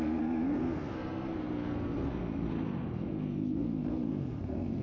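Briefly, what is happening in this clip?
Piranha P190 pit bike's single-cylinder four-stroke engine being ridden hard, its revs climbing and dropping again and again through the gears, heard close up from the bike.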